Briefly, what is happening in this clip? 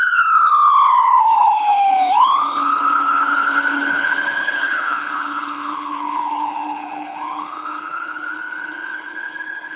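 Siren of a 2012 KME fire pumper sounding a slow wail.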